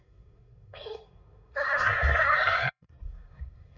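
A high-pitched voice gives a short call about a second in, then a longer, wavering, meow-like call near the middle.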